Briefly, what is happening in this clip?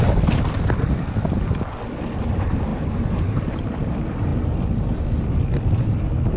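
Wind buffeting the GoPro Hero 5's microphone over the rumble of a Trek Powerfly FS 9 electric mountain bike's tyres rolling fast down a stony dirt trail. Frequent clicks and knocks come as the bike rattles over stones.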